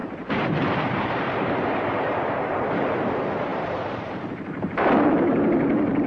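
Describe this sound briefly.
Battle soundtrack of gunfire and explosions.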